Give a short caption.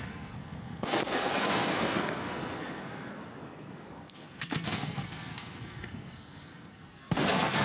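Aerial fireworks firing at close range from mortar racks.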